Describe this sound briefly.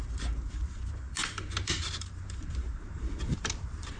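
Irregular clicks and light taps of hand tools on plastic and metal: a pick and an open-end wrench working the turbo blow-off valve's connector and fitting loose.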